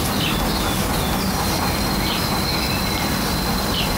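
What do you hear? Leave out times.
A large black dog panting as it walks at heel, over a steady low rumble of wind on the microphone.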